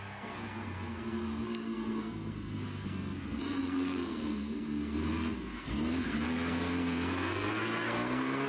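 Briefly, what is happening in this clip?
Historic rally car engines, among them a Ferrari 308 GTB and a Triumph GT6, revving hard through a snow-covered corner one after another. The engine pitch rises and falls repeatedly as the drivers work the throttle on the slippery surface.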